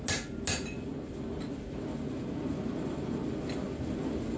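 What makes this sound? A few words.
hammer on anvil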